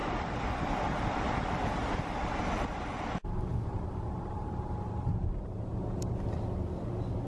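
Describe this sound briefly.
Steady road and tyre noise with engine rumble, heard from inside a moving car.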